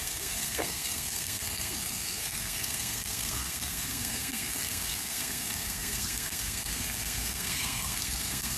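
Barbecued octopus and vegetables sizzling on a hot foil-lined barbecue plate: a steady hiss with a couple of sharper pops.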